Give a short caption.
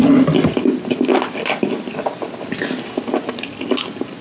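A person eating a fried chicken lollipop close to the microphone: biting, chewing and pulling the meat off the bone.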